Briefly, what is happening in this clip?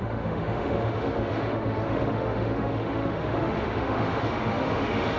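CH-53E Super Stallion heavy helicopter running, its three turbine engines and rotors making a loud, steady rush with a low hum underneath.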